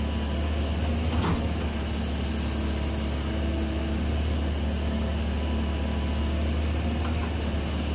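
Kobelco crawler excavator's diesel engine running steadily, heard from the operator's cab, with a single sharp knock about a second in.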